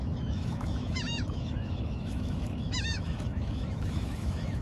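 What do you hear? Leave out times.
Birds calling.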